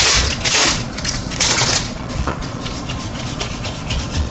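Hockey trading cards being handled and slid over one another, giving a few brief papery rustles in the first two seconds and fainter ones after.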